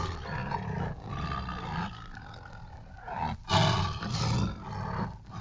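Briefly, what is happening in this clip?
A recording of a monkey calling in quick shrill cries, some sliding up and down in pitch.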